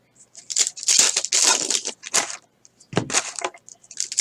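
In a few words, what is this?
card pack wrapper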